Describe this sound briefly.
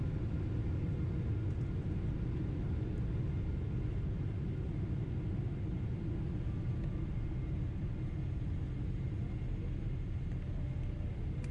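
Steady low rumble inside the cabin of a Boeing 777 rolling out on the runway after landing, its GE90 engines at idle and the wheels running on the pavement.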